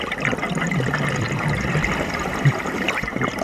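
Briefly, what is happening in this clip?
Scuba diver breathing through a regulator underwater.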